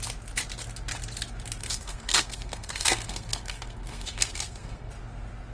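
Foil wrapper of a Panini Prizm football card pack crinkling and ripping in the hands as it is torn open. It is an irregular run of sharp crackles, loudest a little past halfway and dying down near the end.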